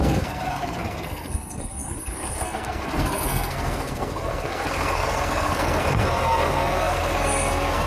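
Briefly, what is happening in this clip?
Side-loader garbage truck's diesel engine running, with its hydraulic arm lifting and tipping a wheelie bin into the hopper.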